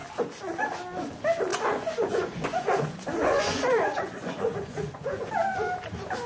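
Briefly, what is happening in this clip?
A litter of two-week-old Bernese Mountain Dog puppies squeaking and whimpering as they nurse, many short high calls overlapping one another.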